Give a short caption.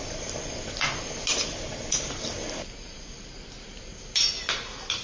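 Metal kitchenware being handled.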